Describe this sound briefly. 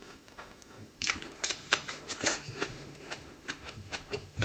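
Close-miked chewing of a mouthful of rice and egg curry eaten by hand: many small wet clicks and smacks of lips and tongue.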